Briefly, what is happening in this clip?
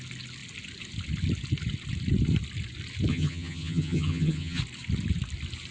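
Shallow stream of water trickling and running over mud and rocks, a steady hiss.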